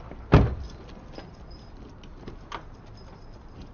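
A car door slammed shut on a taxi about half a second in, one heavy thump, followed by a few faint light clicks and a smaller click nearly three seconds in.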